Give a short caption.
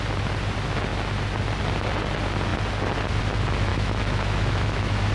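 Steady hiss and crackle with a low steady hum underneath, the noise of an old 1950s TV recording running with no programme sound.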